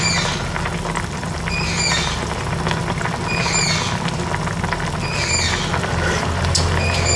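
Braising sauce of fish and pork skin bubbling and crackling steadily in a pan as it simmers down, over a low steady hum. A short, falling high call repeats about every two seconds.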